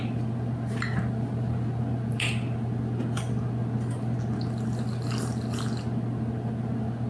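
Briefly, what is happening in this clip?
A person sipping from a glass of iced drink: a handful of short sharp clicks and small knocks.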